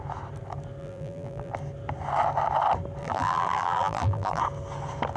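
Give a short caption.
Irregular scraping and rubbing with scattered sharp clicks, over a steady low hum.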